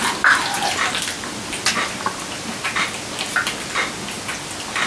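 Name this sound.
spoon in can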